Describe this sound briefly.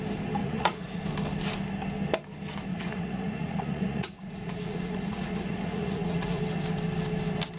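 Small paint roller rolling acrylic paint back and forth over a flat wooden board.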